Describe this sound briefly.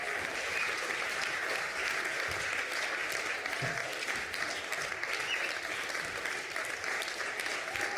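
Audience applauding steadily: a dense, even clatter of many hands clapping at once.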